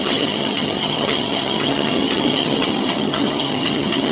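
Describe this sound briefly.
Wheeled sled running down a fibreglass alpine-slide trough: a steady, loud rolling rumble and rattle with a constant high whine and scattered clicks from the wheels on the track.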